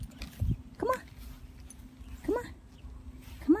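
Small grey terrier-mix dog giving three short, high whining yelps in excited play, tugging at and chasing a flying-disc toy.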